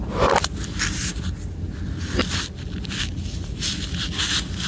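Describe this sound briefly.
Cotton-gloved hands rubbing and rustling against a smartwatch and its cardboard packaging tray.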